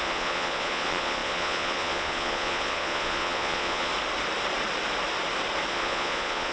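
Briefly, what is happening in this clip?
Water pouring steadily in a wide sheet from an aqueduct trough under a footbridge and splashing into the canal below, a constant rushing splash.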